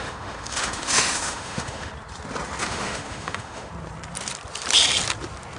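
Rustling and scuffing handling noises: three short, louder rustles about half a second in, about four and a half seconds in, and near the end, over a faint background.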